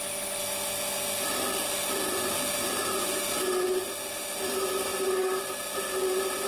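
Warco WM180 mini lathe running while a Glanze indexable chamfering tool plunges into the spinning bar. From about one and a half seconds in, a ringing chatter comes and goes over the steady motor whine, a sign that this tool is not ideal for plunge cuts.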